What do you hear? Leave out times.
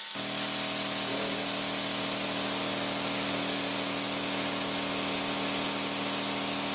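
Hwacheon VESTA-2000 vertical machining center milling carbon steel. The cutter runs with a steady high-pitched tone over a stack of lower hums.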